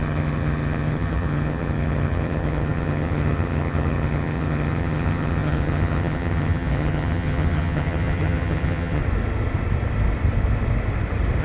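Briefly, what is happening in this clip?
Honda CRF250L dual-sport's single-cylinder four-stroke engine running steadily at cruising speed, heard from the rider's helmet camera over a low rumble of wind and gravel road noise.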